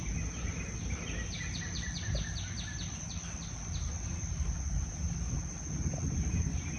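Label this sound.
thunder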